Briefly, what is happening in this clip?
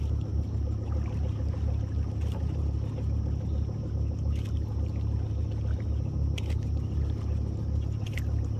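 Boat motor running steadily at low speed, a constant low hum, while the trotline is worked alongside.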